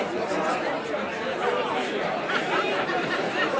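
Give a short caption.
A crowd of many people talking at once in a continuous babble.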